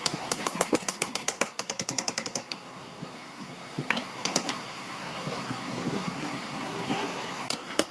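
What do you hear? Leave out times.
Claw hammer rapidly tapping wooden dowel spokes into a wooden wheel hub.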